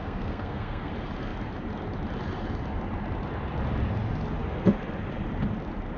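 Steady road and running noise of an Audi Q7 50 TDI on the move, heard from inside the cabin as a low, even rumble. One short knock sounds about four seconds in.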